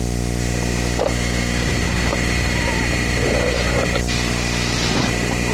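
A steady low hum with a few faint, short clicks, the clearest about a second in.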